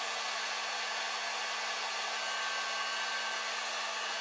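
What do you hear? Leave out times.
Hot air gun blowing steadily, a loud even rush of air over a steady motor hum and whine.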